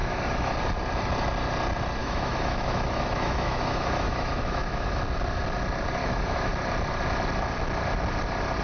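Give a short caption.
Yamaha Fazer 150's single-cylinder engine running at speed under heavy wind rush on the microphone.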